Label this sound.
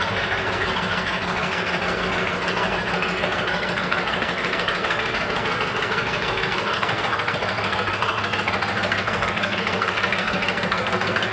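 motorcycle engine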